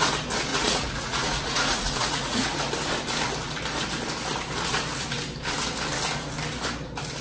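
Plastic snack bags crinkling and rustling as they are handled, a dense, continuous crackle.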